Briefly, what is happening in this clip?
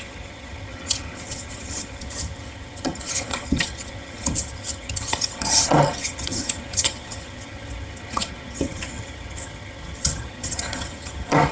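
Paper handling: small pieces of torn paper rustled and pressed down onto a glued sheet, with scattered light taps and clicks and a few brief rustles.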